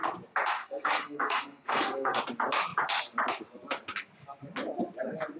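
Table tennis ball clicking back and forth between paddles and table in a fast rally, several hits a second. The hits thin out about four seconds in.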